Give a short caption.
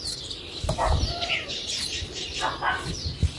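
Small birds chirping faintly, many short falling chirps one after another.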